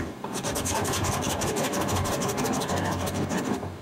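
Paintbrush scrubbing oil paint onto canvas: faint, quick back-and-forth strokes, many per second, from about half a second in until just before the end.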